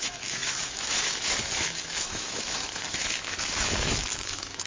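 Clear plastic bag crinkling as a packaged cable is handled, with a louder rustle and bump about four seconds in.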